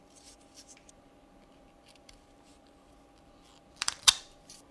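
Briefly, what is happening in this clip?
Sharp wooden clicks and snaps of thin laser-cut plywood parts being pressed out of their sheet and fitted together.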